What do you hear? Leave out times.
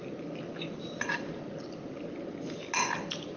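A metal fork clinking and scraping against a dinner plate a few times.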